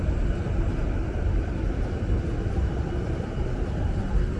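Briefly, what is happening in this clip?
Steady low rumble of city street ambience, with no distinct events standing out.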